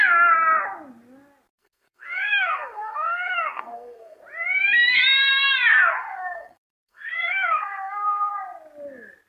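Cats yowling at each other in a standoff before a fight: four long, drawn-out calls that waver up and down in pitch, separated by short silences.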